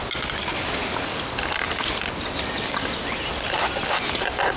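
Knife cutting a fried steak on a wooden cutting board: faint, scattered clicks and scrapes, with one sharper click under half a second in.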